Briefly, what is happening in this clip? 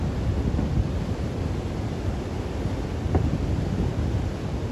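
Steady rushing noise of Niagara Falls and the river.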